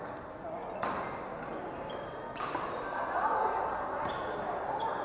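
Badminton rally in a large hall: two sharp racket hits on the shuttlecock about a second and a half apart, with short high squeaks of shoes on the polished floor, over the background chatter of spectators.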